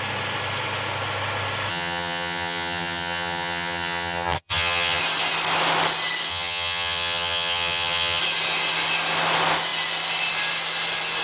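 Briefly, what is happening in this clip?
A CNC router spindle cutting into wood, heard as a steady whine and hiss.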